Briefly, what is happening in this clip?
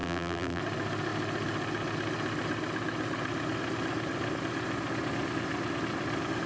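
A C-47's Pratt & Whitney R-1830 Twin Wasp radial engine, running uncowled, runs steadily on a brief warm-up run ahead of a compression test.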